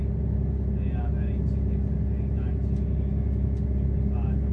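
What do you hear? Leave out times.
Steady rumble and drone inside the passenger saloon of a moving Class 170 Turbostar diesel multiple unit, from its underfloor diesel engine and the wheels running on the rails.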